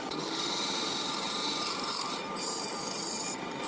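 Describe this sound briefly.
Wood lathe spinning a wooden spindle while a turning tool cuts into it: the steady hum of the machine under the hissing scrape of shavings being cut away, the cutting noise swelling and easing as the tool works.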